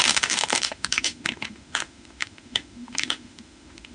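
Clear plastic packaging bag crinkling as it is handled: a loud rustle at the start and again near the end, with scattered small crackles in between.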